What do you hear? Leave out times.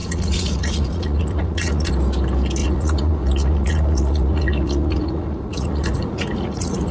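A person biting into and chewing a foil-wrapped burrito close to the microphone: irregular wet chewing clicks and smacks, with rustles of the aluminium foil wrap.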